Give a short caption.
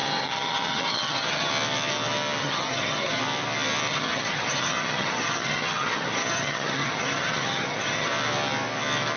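Cordless dog-grooming clipper fitted with a #10 blade, buzzing steadily as it shaves through a pelt-matted coat, its level wavering a little as the blade works under the mats.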